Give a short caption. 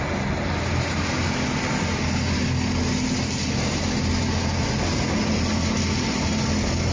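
Four-station stainless-steel tube buffing machine running.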